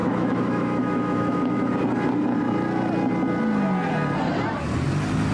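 Pickup truck engines running as the trucks cruise slowly past, with one engine's pitch falling about three and a half seconds in; crowd chatter underneath.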